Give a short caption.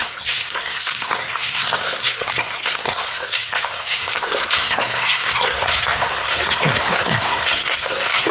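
Footsteps wading through shallow floodwater: irregular splashes and sloshes over a steady trickle of running water.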